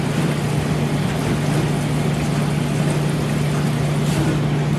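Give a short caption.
Steady low hum of running coin-op laundry machines.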